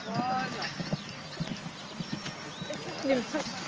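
Hoofbeats of a horse galloping on grass.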